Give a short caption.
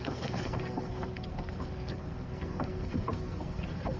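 Water lapping and trickling along the hull of a small wooden boat moving slowly, with scattered small ticks and knocks over a steady hiss.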